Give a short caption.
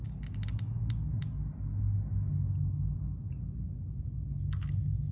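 Small clicks and crackles from a hot glue gun and a mylar-tinsel lure being handled while glue is applied.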